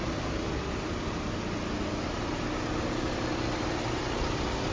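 BMW E46 engine idling steadily with no misfire, running again now that a failed ignition coil relay that left it cranking with no spark has been replaced.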